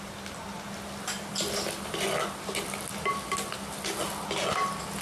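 Wooden spoon stirring and scraping onions, green chillies, curry leaves, mustard and fennel seeds frying in oil in a clay pot, over a steady sizzle. The scraping strokes come one after another from about one and a half seconds in.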